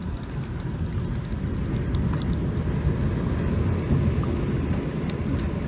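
Muffled water movement in a shallow rock pool, heard with the camera submerged: a low, steady rumble of sloshing water with scattered faint ticks.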